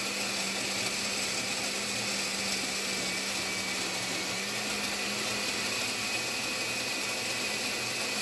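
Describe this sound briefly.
Countertop blender running on a load of fruit and orange juice for the first blend of a smoothie.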